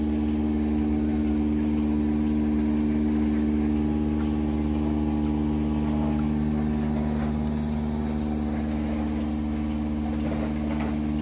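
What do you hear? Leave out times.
Milking machine's motor and vacuum pump running with a steady, even hum.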